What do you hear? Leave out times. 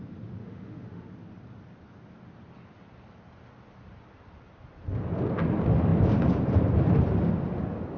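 Rain falling steadily.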